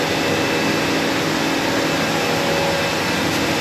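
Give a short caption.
Steady hum of running machinery, with a few steady tones over an even fan-like noise and no sudden events.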